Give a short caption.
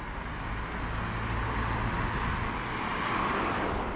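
A BMW i3 car driving past close by.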